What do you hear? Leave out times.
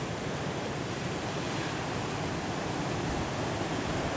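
Heavy surf breaking and washing up a pebble beach: a steady rush of foaming waves.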